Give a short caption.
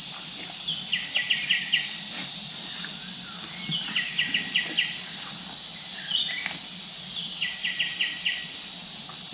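Forest insects droning on one steady high note.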